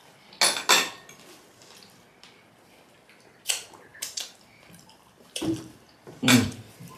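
A few short, scattered clinks of cutlery against a plate while eating. They follow a loud rush of noise that cuts off abruptly at the very start.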